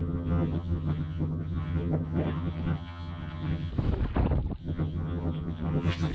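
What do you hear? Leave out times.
Wind buffeting the microphone on an open boat, a low rumble that rises and falls with the gusts.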